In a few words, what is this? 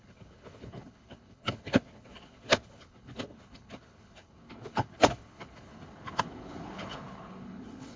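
trim panel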